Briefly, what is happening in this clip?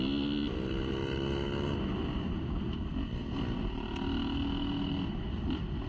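Dirt bike engine under way, heard close up from the bike itself, its pitch climbing and dropping again and again as the throttle is opened and eased off through the ride.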